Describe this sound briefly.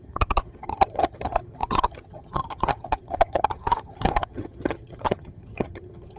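Close-miked crunching and chewing of a dry, chalky edible clay bar: dense, sharp, crackling snaps as it is bitten and ground between the teeth, with wet mouth sounds between them.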